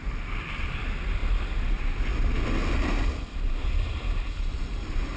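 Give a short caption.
Wind buffeting an action camera's microphone during a downhill ride on packed snow, with a low rumble and a hissing scrape of edges sliding over the snow that swells and fades from turn to turn.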